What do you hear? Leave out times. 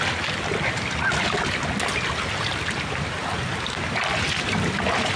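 Steady rush of rain and flowing river water, with irregular short splashes throughout.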